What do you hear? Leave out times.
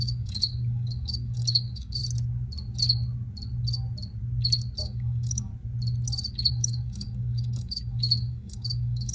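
Several crickets chirping.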